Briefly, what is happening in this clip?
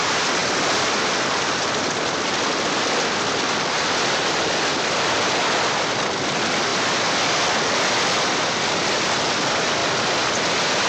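Heavy rain and strong wind of a violent thunderstorm beating on tents, heard from inside a tent: a loud, steady rush of noise with no let-up.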